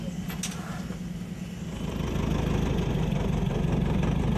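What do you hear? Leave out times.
A few sharp clicks.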